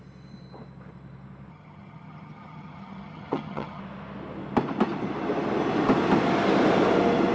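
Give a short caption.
A KiHa 120 diesel railcar passing close by: its engine and running noise build up, peak and fade away.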